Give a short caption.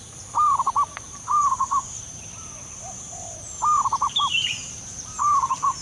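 Zebra doves calling.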